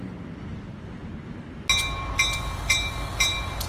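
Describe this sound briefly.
Diesel locomotive engine running, a steady rumble with a faint pitch that wavers up and down.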